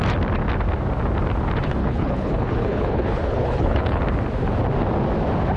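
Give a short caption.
Strong wind buffeting a camera microphone: a loud, steady rush with low rumble that doesn't let up, as in skydiving freefall.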